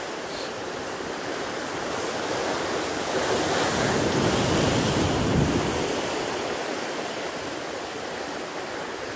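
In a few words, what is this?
ocean waves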